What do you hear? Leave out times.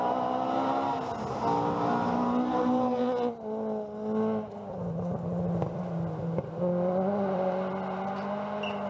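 Rally cars at full throttle on a gravel stage, among them a Honda Civic hatchback, engines revving hard with the pitch climbing and dropping through gear changes as they pass.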